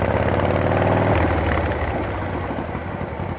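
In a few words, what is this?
motorcycle engine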